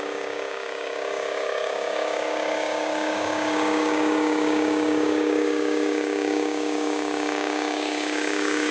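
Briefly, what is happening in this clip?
Rite 750 Earthquake four-wheel-drive tractor's diesel engine working under load as it pulls a 20-bottom moldboard plow.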